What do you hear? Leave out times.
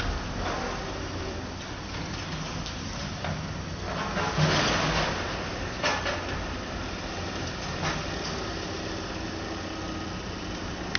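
Caterpillar excavator's diesel engine running steadily while its demolition attachment tears into a warehouse's steel roof frame and corrugated metal sheeting.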